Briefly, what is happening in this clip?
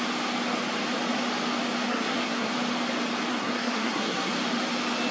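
A steady machine hum with a constant low tone over a broad hiss, unchanging throughout.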